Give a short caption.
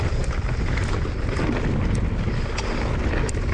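Wind buffeting the camera microphone as a Santa Cruz Megatower full-suspension mountain bike descends a gravel and dirt trail at speed, with tyres on loose ground and a steady run of small clicks and knocks from the bike rattling over stones.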